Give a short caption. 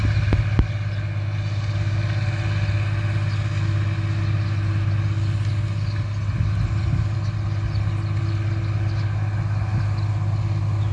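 Steady low drone of a tractor engine working under load while plowing, heard from afar.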